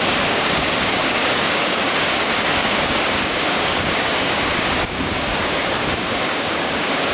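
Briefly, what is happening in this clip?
Surf breaking and washing over a rocky shore in a steady rush, with wind gusting on the microphone.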